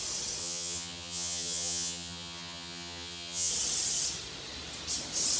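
Dettol All in One aerosol disinfectant spray being sprayed in a string of hissing bursts: four longer sprays of under a second or so each, with two quick puffs just before the last.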